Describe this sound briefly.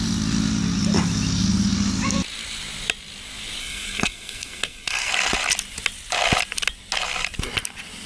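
Yamaha TT-R90 dirt bikes' small four-stroke single-cylinder engines running on a dirt track.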